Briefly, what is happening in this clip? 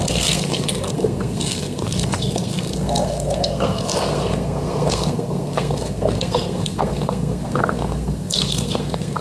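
Close-miked eating: fingers mixing rice with chicken curry on a metal plate, and chewing and crunching of the food, heard as a continuous stream of small clicks and wet smacks.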